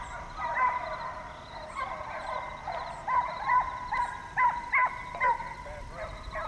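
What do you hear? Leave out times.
A pack of deer hounds baying while running a deer, several voices overlapping.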